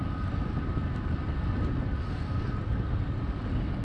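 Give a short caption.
Wind buffeting the microphone during a bicycle ride.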